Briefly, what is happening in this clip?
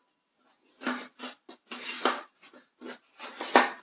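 A thin tool scraping around the inside wall of a metal tube pan, loosening a baked chiffon cake from the pan: a run of short, uneven scrapes.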